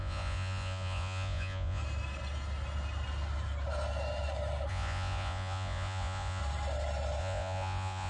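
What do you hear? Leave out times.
Small electric motors of Huina RC excavators whining as they work the arm and tracks.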